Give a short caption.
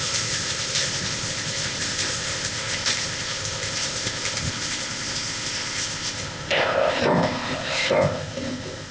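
Electric arc welding: a steady crackling sizzle over a low machine hum.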